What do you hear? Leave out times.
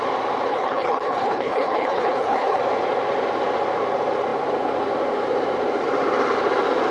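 A narrow gauge train running and growing steadily louder as it draws closer.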